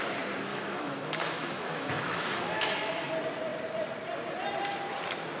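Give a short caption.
Ice hockey game heard from the stands: spectators' voices and calls over the rink's murmur, with sharp clacks of sticks and puck.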